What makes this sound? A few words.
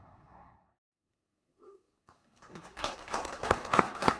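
applause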